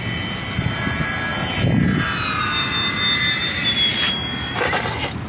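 Radio-controlled park-scale Monocoupe 90A model airplane's motor and propeller whining as it flies low past, the pitch falling a little as it goes by about four seconds in. A brief loud low rumble about two seconds in.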